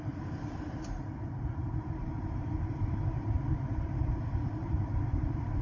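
Steady low background rumble with a faint steady whine, and a light click about a second in.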